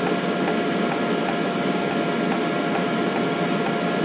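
Pulsed laser welder firing repeated short pulses while welding a gold prong onto a ring: a faint, regular tick about twice a second over a steady machine hum with a constant tone.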